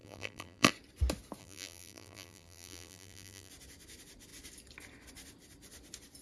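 Blue plastic flip-top cap of a black pepper shaker being handled and snapped open: a sharp click about half a second in and a dull knock just after, then only faint handling.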